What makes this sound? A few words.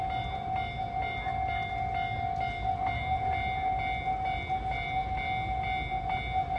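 train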